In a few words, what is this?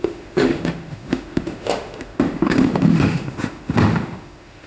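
food chopper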